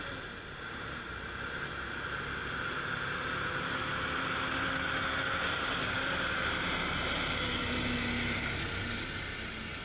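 A car driving past on the road, its tyre and engine noise swelling to a peak about six seconds in, then fading as it drives away.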